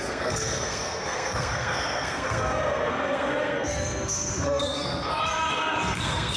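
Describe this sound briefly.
Basketball bouncing on a hardwood gym floor during a game, with many short knocks, and players' voices calling out. The sound echoes around a large gym hall.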